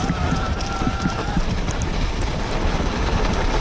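Electric mountain bike riding over firm, packed snow: a steady rumble and crunch of the tyres with wind on the microphone, and a faint whine from the pedal-assist motor during the first second and a half.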